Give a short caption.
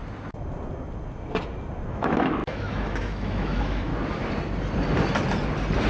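Skateboard on concrete during repeated 360 flip attempts.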